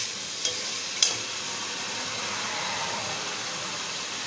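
Chicken pieces sizzling in oil with onion and tomato masala in a steel pot, a steady hiss while being lightly fried. A metal slotted spoon clinks against the pot a couple of times about a second in.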